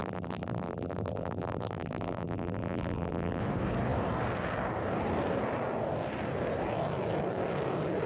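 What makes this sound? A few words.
jet engine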